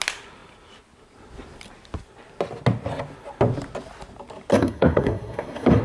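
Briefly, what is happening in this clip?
Equipment being handled: scattered knocks, clunks and rattles.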